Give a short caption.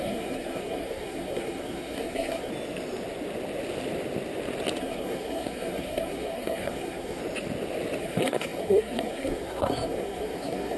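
Steady rushing of a flowing river.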